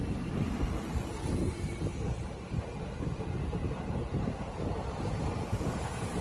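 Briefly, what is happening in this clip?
Electric commuter train pulling out along the platform: a low rumble of wheels on the rails, with the whine of the traction motors rising in pitch as it gathers speed, slowly getting louder.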